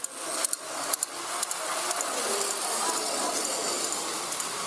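Sharp plastic clicks as a Plarail toy train is handled on its plastic track during the first second or so, then the steady whirr and clatter of battery-powered Plarail trains running on the layout.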